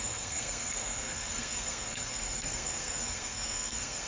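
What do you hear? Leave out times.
A pot of crab and enoki mushroom soup boiling hard, a steady bubbling hiss.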